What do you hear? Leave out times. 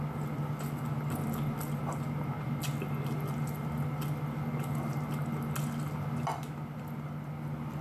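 Close-up eating sounds of a person eating rice and fried fish by hand: wet, squishy chewing and fingers working the food on the plate.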